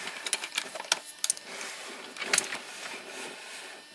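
Water electrolysis cell producing gas, heard as irregular clicking and crackling over a faint fizz.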